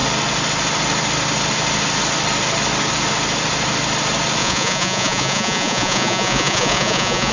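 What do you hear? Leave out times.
Timberking B-20 portable band sawmill running steadily under power, its engine driving the band blade as the saw head travels along a walnut log.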